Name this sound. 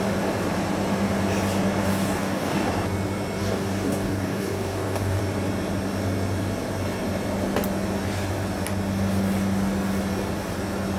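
machinery hum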